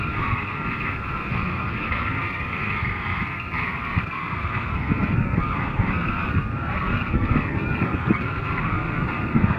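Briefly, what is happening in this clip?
A large colony of burrowing parrots calling continuously, a dense chorus of harsh screeching calls over a low rumble.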